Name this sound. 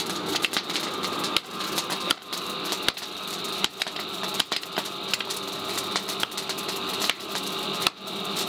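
hammer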